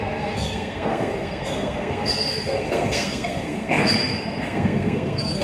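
Twin spindles of a CNC plate drilling machine drilling metal plate: a continuous grinding cutting noise with short, high-pitched squeals from the bits, recurring every half second to a second.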